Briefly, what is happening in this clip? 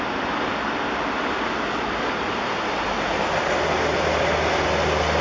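Jet engines of taxiing airliners make a steady, loud rushing hiss as a Boeing 777 rolls past.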